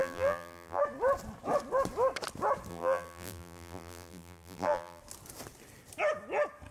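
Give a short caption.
Spitz hunting dog barking in quick runs of high, yelping barks with pauses between them, as a dog does when baying quarry on a badger hunt. Short rustles and clicks run in between.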